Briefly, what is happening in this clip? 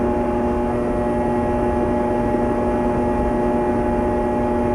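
A steady, unchanging hum: several held tones over a low rumble, with no breaks or sudden sounds.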